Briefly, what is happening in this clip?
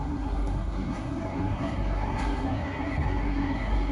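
Steady running hum inside an SMRT C151B metro car.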